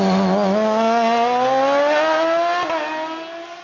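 Sports-prototype race car's engine under hard acceleration, its pitch climbing steadily, with a quick upshift about three seconds in. It then fades away quickly at the end.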